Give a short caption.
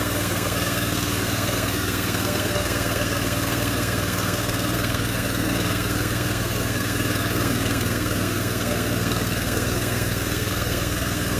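Small gasoline engine driving a homemade bandsaw mill through a cut in a log, running steadily.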